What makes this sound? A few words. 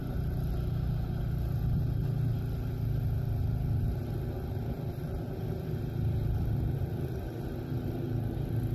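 snow blower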